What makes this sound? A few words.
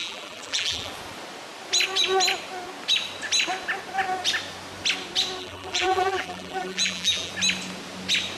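robin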